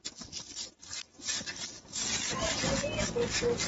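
Thin plastic nursery pot crackling and clicking as gloved hands squeeze and handle it to loosen the plant for removal. The handling grows louder and denser about halfway through.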